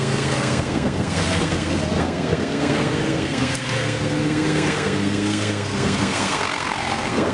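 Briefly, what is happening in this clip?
A procession of motorcycles riding past one after another, engines rising and falling in pitch as each goes by, over a steady hiss of tyres on a wet road.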